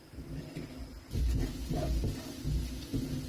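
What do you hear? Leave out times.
Minced garlic sizzling in hot oil in a non-stick frying pan, stirred with a spatula.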